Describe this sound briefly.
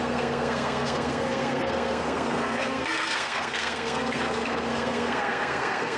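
Demolition excavators running, a Volvo EC250 and a CAT 374F.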